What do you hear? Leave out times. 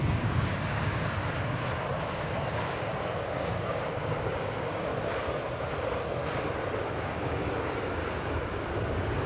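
A China Southern Airbus A330's jet engines running loud as it touches down and rolls out along the runway.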